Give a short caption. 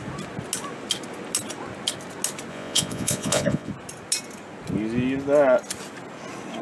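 Ratcheting PVC pipe cutter being squeezed through a PVC pipe.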